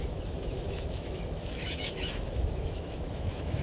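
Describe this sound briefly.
Outdoor bush ambience.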